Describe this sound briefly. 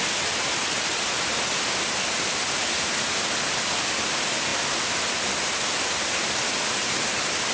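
Small waterfall splashing down stepped rock ledges: a steady, unbroken rush of falling water.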